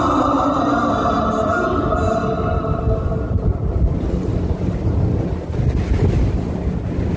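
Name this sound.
mosque ambience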